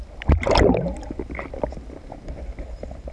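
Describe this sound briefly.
Water heard underwater through a GoPro's waterproof housing.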